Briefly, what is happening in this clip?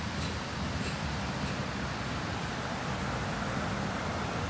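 Steady outdoor rushing noise with a low rumble underneath, even throughout.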